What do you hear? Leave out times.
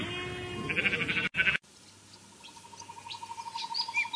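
A flock of sheep bleating, several voices overlapping.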